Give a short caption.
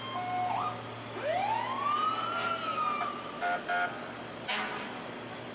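Fire truck siren.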